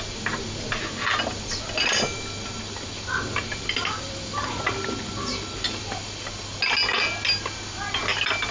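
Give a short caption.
Steel engine-stand bracket, bolts and washers clinking and tapping against each other and the engine's alloy crankcase as the bracket is fitted by hand.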